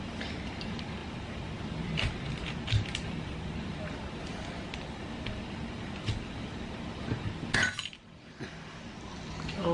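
Glass Kimura yuzu Ramune bottle being opened: a few small plastic clicks as the cap opener is handled, then one sharp pop near the end as the marble is pressed down into the neck.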